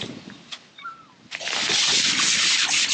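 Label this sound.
rustling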